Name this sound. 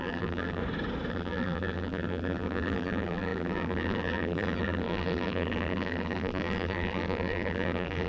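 engine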